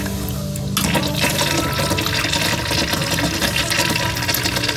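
Vortens Austral urinal flushed through its exposed flush valve: a sharp click about a second in, then water rushing into the bowl for about four seconds, easing off near the end.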